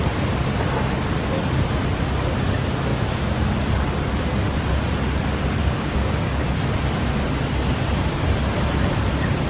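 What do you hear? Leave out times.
Steady, even background hiss of outdoor noise with a few faint ticks, and no voices or animal calls.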